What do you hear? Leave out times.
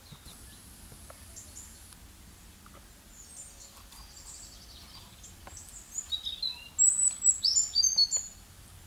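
Small birds chirping and calling outdoors in short scattered phrases.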